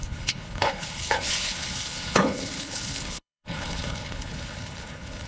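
Raw meatballs sizzling as they go into hot butter in a steel skillet, with metal tongs clicking and clanking against the pan several times. The sizzle drops out briefly about three and a half seconds in.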